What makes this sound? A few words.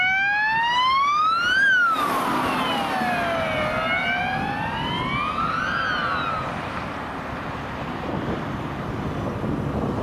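ambulance siren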